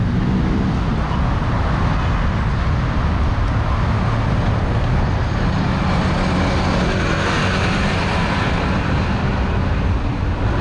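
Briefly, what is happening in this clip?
Steady city road traffic: cars running along a busy boulevard.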